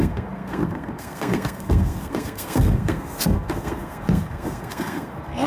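Winter boots stomping repeatedly on a pocket knife lying on packed snow: a series of heavy thuds, about one a second, with crunching snow between them.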